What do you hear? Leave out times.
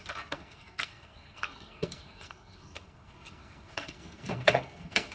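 Irregular knocks and light clatter of hard objects being handled: a dozen or so sharp strikes spread unevenly, some in quick clusters, with only low background between them.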